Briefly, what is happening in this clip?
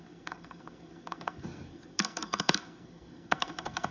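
Backspace key on a mechanical keyboard with brown-stem switches, pressed over and over in quick runs of clacks; its stabilizer is greased with dielectric grease above and below the wire to stop wire rattle.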